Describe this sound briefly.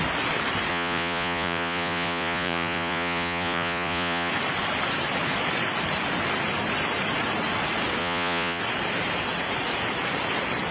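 A river in flood, fast brown water rushing by in a steady, unbroken wash of water noise with a constant high hiss over it.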